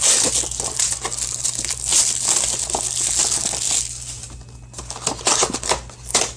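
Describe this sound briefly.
Plastic shrink-wrap being torn and crumpled off a sealed trading card box.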